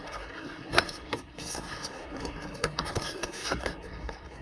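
Light handling noise: a few scattered sharp clicks and soft rustles, the loudest about a second in and several more around three seconds in.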